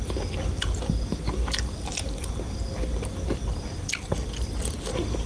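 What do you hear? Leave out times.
A person chewing food, with scattered sharp wet clicks and smacks of the mouth.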